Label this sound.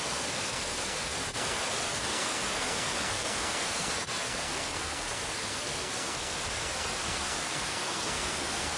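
stream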